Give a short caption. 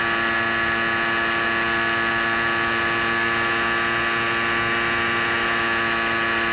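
Small electric motor and propeller of a HobbyZone Champ RC plane running steadily in flight, heard close up from the onboard camera as a loud, even pitched drone.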